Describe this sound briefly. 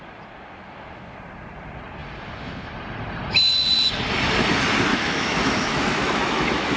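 ED4M electric multiple unit running along the track. Its noise builds as it approaches.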